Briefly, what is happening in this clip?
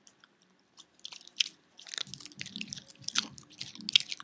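Pekingese dog chewing a rawhide treat: steady rhythmic chewing with bursts of crunching and clicking.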